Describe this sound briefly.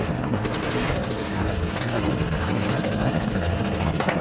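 An engine running steadily with a low, even throb.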